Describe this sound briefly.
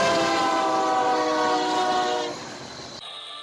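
Union Pacific diesel freight locomotive passing with a low engine rumble.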